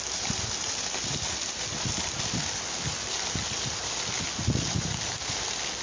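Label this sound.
train, rain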